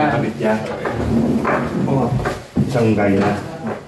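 Men talking, with a short sharp knock about one and a half seconds in.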